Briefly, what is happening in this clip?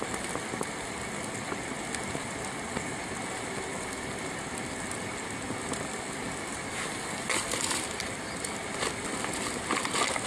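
Small wood fire burning quietly in a stainless-steel SOTO ST-941 mini fire stand, with scattered faint crackles.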